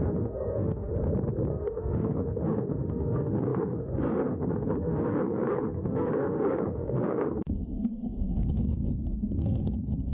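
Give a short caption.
Underwater pool noise: a loud, constant rumble of churning water and bubbles from a swimmer's freestyle strokes and kicks, picked up by a submerged camera.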